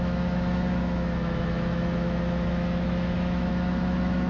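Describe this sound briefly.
Two-seat paramotor trike's engine and caged propeller running steadily in flight.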